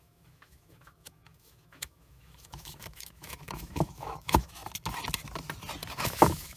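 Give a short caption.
Handling noise: scattered clicks.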